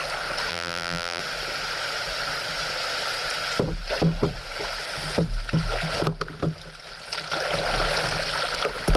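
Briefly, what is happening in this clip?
Steady rush of river water flowing past a kayak through shallow riffles.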